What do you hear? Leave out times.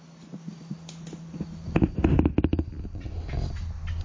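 Handheld camera being moved.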